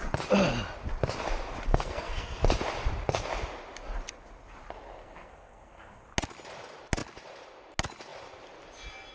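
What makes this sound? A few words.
pistol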